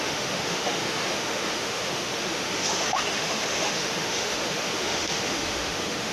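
Small stream flowing in a steady, even rush, with a few faint short sounds about two and a half seconds in and once more near the end.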